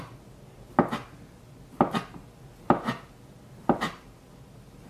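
Kitchen knife slicing a raw potato on a plastic cutting board, about one cut a second. Each cut ends in a sharp knock of the blade on the board, followed by a smaller tick.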